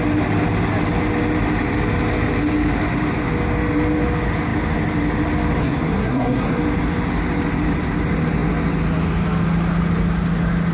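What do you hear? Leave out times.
Diesel engine of a Cat tandem steel-drum road roller running steadily as it compacts fresh asphalt.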